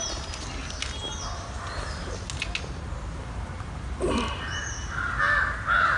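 Crows cawing a few times, loudest in the last two seconds, with several short, high, falling chirps and a few faint clicks earlier on.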